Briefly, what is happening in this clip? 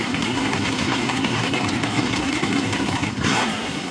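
Super Stock drag car's V8 engine, a first-generation Chevrolet Camaro, at the starting line.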